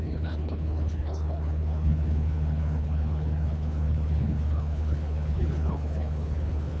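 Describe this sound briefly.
Wind buffeting the microphone over the rush of surf, with a steady low engine-like drone underneath.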